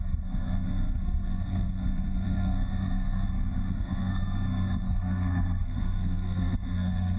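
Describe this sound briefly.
BMW K75 motorcycle's three-cylinder engine running under way, a steady low rumble mixed with rushing ride noise.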